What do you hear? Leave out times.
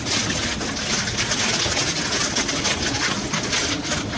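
Plastic courier mailer crinkling and rustling as it is handled and torn open, with a few sharp crackles along the way.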